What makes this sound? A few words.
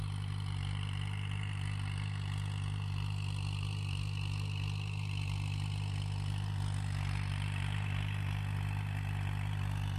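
tractor engine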